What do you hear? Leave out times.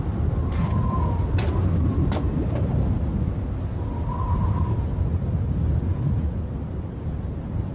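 Steady low rumbling noise like wind.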